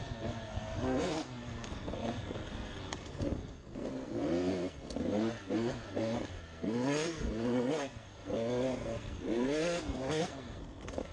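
2023 GasGas 85MX's 85cc two-stroke single-cylinder engine being ridden hard on a dirt trail. It revs up and drops back again and again as the rider works the throttle and gears, its pitch rising and falling several times.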